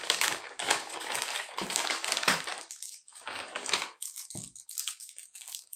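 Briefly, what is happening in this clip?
Plastic snack bag being pulled open and crinkled.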